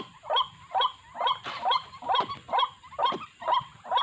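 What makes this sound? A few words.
waterhen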